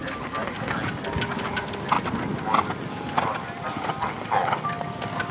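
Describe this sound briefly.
A horse's hoofbeats on the arena footing as it moves through a dressage test, with people's voices in the background.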